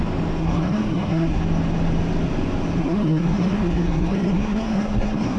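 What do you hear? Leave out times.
Steady engine drone and tyre and road noise from inside a vehicle cruising along a paved road.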